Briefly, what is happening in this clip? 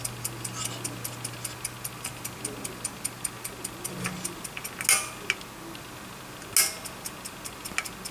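Soviet AChS-1M aircraft cockpit clock ticking with a fast, even beat. Louder sharp clicks come from its side knobs being pressed and turned.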